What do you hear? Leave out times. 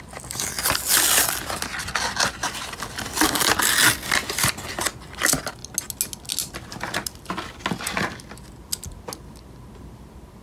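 A Hot Wheels blister pack torn open by hand: the cardboard backing card ripping and the plastic blister crinkling and clicking.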